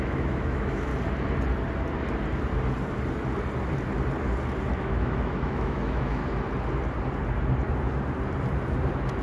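Steady low mechanical drone with a constant hum that does not change.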